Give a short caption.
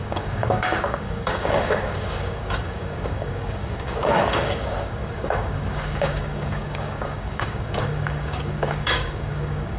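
Metal ladle knocking and scraping against the side of a metal pot while stirring pieces of pork in sauce.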